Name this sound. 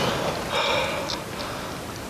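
breathing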